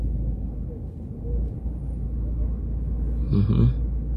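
Low, steady rumble of a car's engine and road noise heard from inside the moving car. A voice briefly breaks in about three and a half seconds in.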